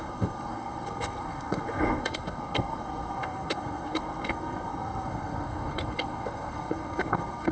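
Scattered sharp clicks and snips from working on a lithium-ion battery pack: tin snips cutting nickel strip and the plastic cell holders being handled, over a steady hum. The loudest click comes near the end.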